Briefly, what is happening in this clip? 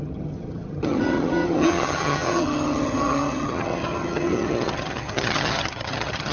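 Dodge Challenger 392's 6.4-litre HEMI V8 revving hard. A loud rush of tyre noise.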